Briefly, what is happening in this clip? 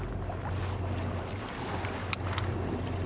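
Boat engine running with a steady low hum, under wind and sea noise.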